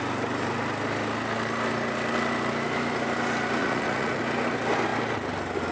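Small ATV engine running at low, steady revs, its pitch dropping a step about five seconds in.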